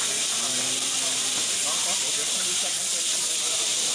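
Fried rice sizzling steadily on a hot teppanyaki griddle as it is turned with spatulas.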